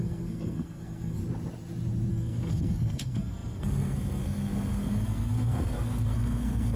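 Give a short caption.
Boat engine running under way.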